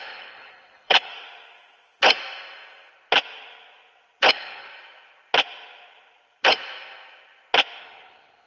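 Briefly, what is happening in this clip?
A clock ticking.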